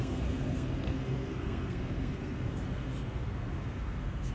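Steady outdoor background noise: a low, even rumble of the kind made by distant traffic and wind on the microphone.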